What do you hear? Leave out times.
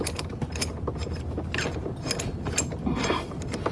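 Steel C-clamp being unscrewed by hand from a brake caliper: irregular light metallic clicks and scrapes from its turning screw.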